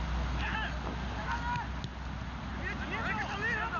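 Voices of players calling out across the field in short shouts, more of them in the second half, over a steady low rumble. A single sharp knock comes about two seconds in.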